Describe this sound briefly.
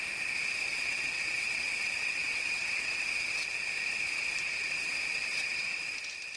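Crickets trilling in an unbroken, steady high-pitched chorus.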